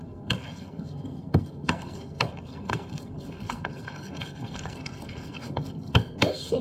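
Stirrers scraping through thick glue mixed with coconut oil for slime in ceramic bowls, with irregular sharp clinks as they knock against the bowl sides. The mixture is being stirred until it turns back into smooth glue.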